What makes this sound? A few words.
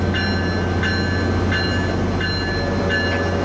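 train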